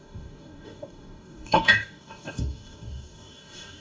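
Glass bottles knocked as the siphon tube is moved between them: a quick cluster of clinks about two seconds in, the glass ringing on afterwards, then a couple of softer knocks.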